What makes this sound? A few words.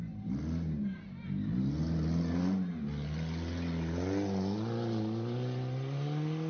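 car engine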